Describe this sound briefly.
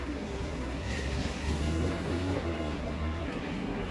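Stopped semi-truck's diesel engine idling, a steady low hum.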